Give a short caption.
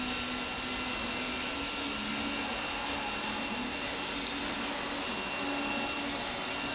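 Electric welding arc burning on a steel frame: a steady hiss with a few sharp pops spread through it.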